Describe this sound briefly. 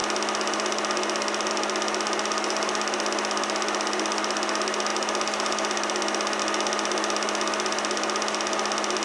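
Film projector running steadily, a constant mechanical hum with a fixed drone, as heard on a transfer of old silent home movies.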